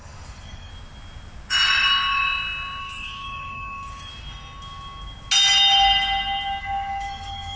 Site-specific performance in the tunnels below this square, made at the end of the 'Urban Sound Ecology' workshop organized by the Muzeum Sztuki of Lodz Poland
Łódź, Poland, 10 April 2012